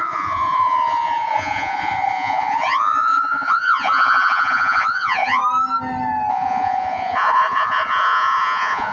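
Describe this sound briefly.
Several fire truck sirens sounding at once, overlapping slow rising and falling wails.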